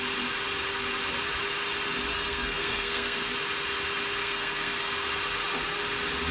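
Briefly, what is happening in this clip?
Benchtop milling machine running, its drill cutting a hole in a small metal part: a steady motor hum with a held whine.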